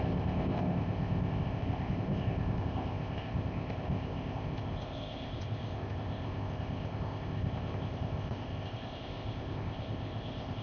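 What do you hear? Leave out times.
Interior cabin noise of an E2 series Tohoku Shinkansen train running at speed: a steady rumble with a low hum.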